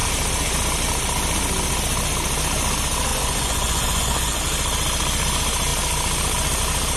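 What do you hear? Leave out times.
Motorcycle engine idling steadily with its valve cover removed, the exposed rocker arms and valves working in the open cylinder head.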